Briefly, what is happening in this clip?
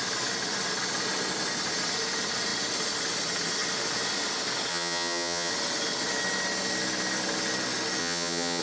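Milling head of a TOS FUT machining centre cutting the metal blades of a Francis turbine runner with a long-reach end mill: a steady machining hum of several held tones over a continuous hiss.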